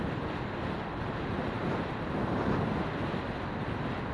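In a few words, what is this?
motorcycle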